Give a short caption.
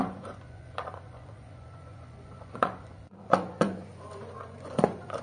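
Kitchen knife chopping pistachios on a plate.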